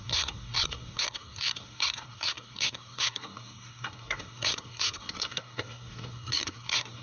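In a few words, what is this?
ratchet wrench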